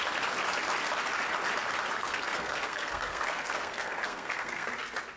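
A large group of people applauding with their hands, a dense steady clapping that thins out near the end.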